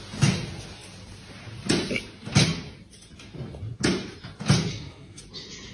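Metal-frame rocking chair creaking and knocking as it rocks back and forth, a pair of knocks about every two seconds.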